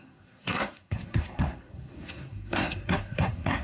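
Handling noise: irregular light knocks and clicks of things being moved about on a tabletop. One knock comes just under a second in, then a quick cluster of clicks, and another cluster near the end.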